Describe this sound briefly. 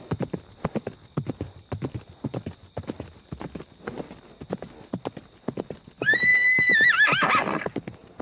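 Horse hooves clip-clopping in a quick, continuous stream of hoofbeats.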